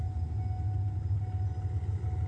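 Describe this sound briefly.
Level-crossing warning bell dinging in a fast steady repeat, over the low steady rumble of a GE diesel-electric locomotive (SRT GEK 4006) hauling a passenger train slowly through the crossing, its rumble growing a little louder as it draws near.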